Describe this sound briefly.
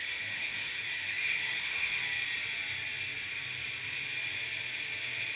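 Snowmobile engine and track running at trail speed, heard from on board. The engine note rises and falls gently as the rider works the throttle, over a steady high whine.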